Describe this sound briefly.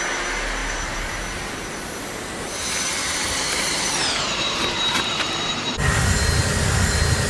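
Dyson cordless stick vacuum running with a steady high whine.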